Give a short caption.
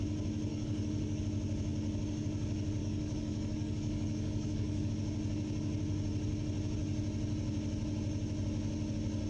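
A boat's engine runs at a steady cruising pace, a constant low drone with water and wind noise.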